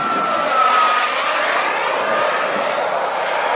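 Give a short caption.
Turbine engine of an XL Boomerang radio-control model jet whining with a rushing blast as it flies past.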